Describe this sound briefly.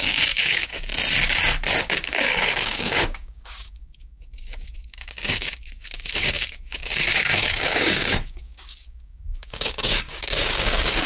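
Round Velcro (hook-and-loop) discs being peeled one after another off a Velcro-covered board.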